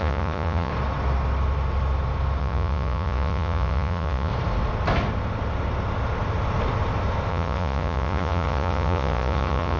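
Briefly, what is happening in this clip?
Mack truck's diesel engine running steadily at low speed, with most of its sound low-pitched.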